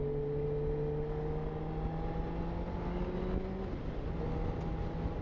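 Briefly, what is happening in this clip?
Sport motorcycle engine running under steady throttle, its note slowly rising.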